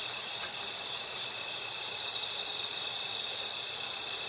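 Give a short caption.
Crickets (Gryllidae) singing continuously at night, a steady high-pitched trilling at several pitches at once.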